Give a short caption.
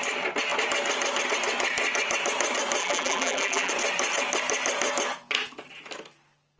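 Hand file rasping over the steel of an old axe head in quick, even strokes, in two long runs with a short pause between.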